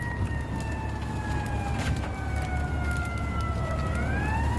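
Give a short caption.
Emergency vehicle siren wailing.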